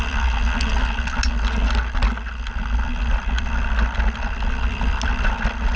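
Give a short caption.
Mountain bike descending a dirt singletrack: tyres rolling over the ground and the bike rattling over roots and bumps, with steady wind buffeting the camera microphone.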